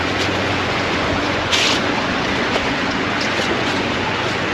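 Footsteps crunching on dry fallen leaves, a few short crackles with one louder step about one and a half seconds in, over a steady rushing outdoor background from the creek below.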